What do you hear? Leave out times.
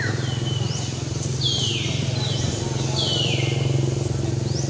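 A motor engine running steadily, slowly growing louder.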